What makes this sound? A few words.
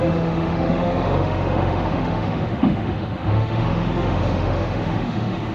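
backhoe loader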